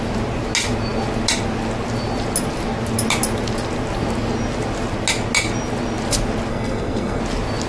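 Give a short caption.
A spoon clinking against a metal dish about a dozen times at irregular intervals, some strikes ringing briefly, as salad is mixed and served.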